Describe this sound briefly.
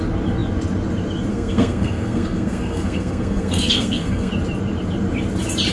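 A flock of young Easter Egger chicks peeping, many short high peeps over a steady low hum.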